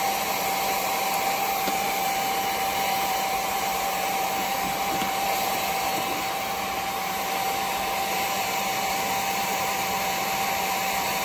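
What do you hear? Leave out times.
Handheld hair dryer running steadily: a rush of blown air with a constant steady whine.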